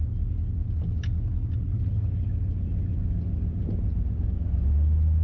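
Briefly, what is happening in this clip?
1957 Ford Thunderbird's Y-block V8 engine running as the car is driven.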